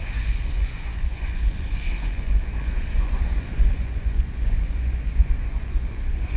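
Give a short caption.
Wind buffeting the microphone, a gusty low rumble, with a faint high-pitched whine that swells and fades.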